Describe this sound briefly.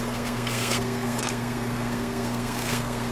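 Soft brief swishes of cardboard 1981 Topps football cards sliding against each other as a stack is thumbed through one card at a time.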